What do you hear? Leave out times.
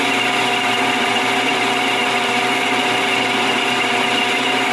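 Metal lathe: a couple of sharp clicks.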